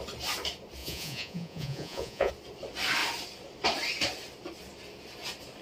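A man's kimono cloth belt rustling and swishing as it is pulled and wound around the waist. It makes several faint brushes of fabric, the strongest about three seconds in.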